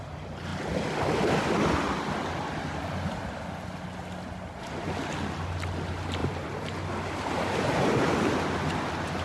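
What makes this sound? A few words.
footsteps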